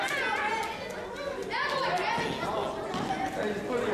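Children's and adults' voices calling out and talking in an echoing gym, with a louder shout about two seconds in.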